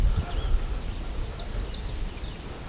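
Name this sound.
wind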